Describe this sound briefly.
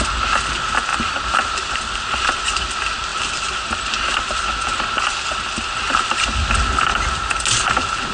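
Wheelchair rolling along a paved path: a steady high whine runs throughout, with frequent small clicks and rattles from the wheels and frame.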